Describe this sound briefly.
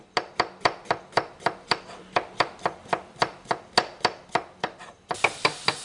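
Kitchen knife slicing onions on a cutting board.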